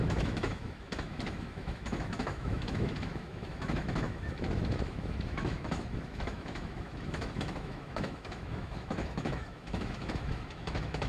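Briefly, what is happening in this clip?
Narrow-gauge steam train hauled by the Hunslet tank engine Maid Marian, heard from a carriage while running: a steady rumble of the moving carriage with the wheels clicking and clattering irregularly over the track.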